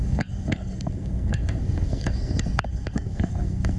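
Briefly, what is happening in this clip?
Wind rumbling on an action camera's microphone, with irregular ticks and clicks from a Daiwa Crest 3000 spinning reel being cranked and handled during the retrieve.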